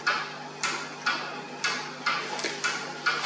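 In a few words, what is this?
clock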